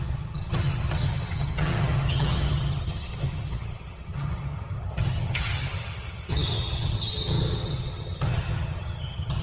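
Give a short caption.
Basketball bouncing and thudding irregularly on a hardwood gym floor, with short, high sneaker squeaks from players cutting on the court.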